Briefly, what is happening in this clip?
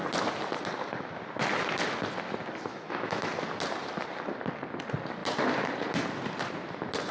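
Many Diwali fireworks and firecrackers going off at once across a city: a continuous din of distant bangs with frequent sharp cracks and a few louder swells of bursts.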